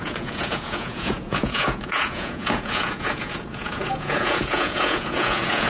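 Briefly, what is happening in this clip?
A cardboard shipping box being cut open and handled.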